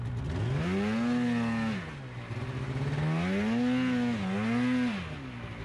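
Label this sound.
snowmobile engine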